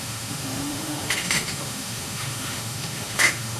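Beef sizzling steadily in a wok, with a few short utensil clicks against the pan, the sharpest about three seconds in.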